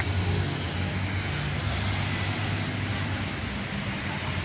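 Steady road traffic noise: a low, even rumble of passing cars.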